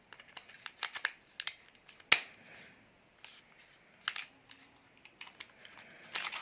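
Batteries being fitted into the hard plastic battery compartment of a battery-operated toy figure: scattered clicks and taps of battery and plastic, the sharpest about two seconds in and a short cluster near the end.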